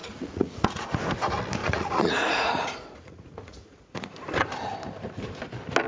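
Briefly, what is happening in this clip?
A man grunting and breathing hard with strain, over and over, as he lifts and holds a heavy wall-mount tankless water heater in place. Scattered knocks and bumps from the unit being handled against the wall.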